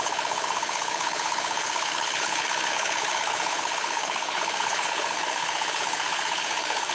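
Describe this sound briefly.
Single-cylinder diesel engine of a two-wheel walk-behind hand tractor running steadily under load as it churns through paddy mud, a fast even clatter.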